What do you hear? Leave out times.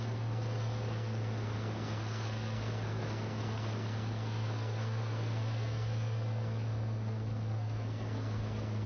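Motorboat engine running steadily, with wind and rushing water around it.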